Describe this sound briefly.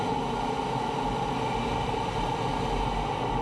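T-45 Goshawk jet trainer in flight: the steady noise of its Adour turbofan and the rushing air, with a constant whine over it.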